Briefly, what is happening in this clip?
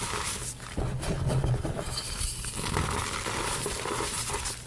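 Gym chalk reforms being crushed and crumbled in bare hands: a continuous dry crunching and crackling, with many sharp cracks as the pressed chalk lumps break apart.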